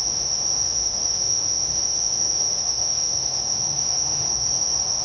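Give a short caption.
A steady, high-pitched chorus of night insects.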